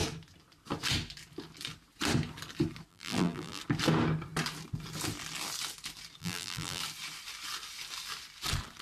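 Plastic shrink wrap on a board game box being cut and torn open: a series of sharp rips, then a softer crinkling as the film is pulled off, with a single thump near the end.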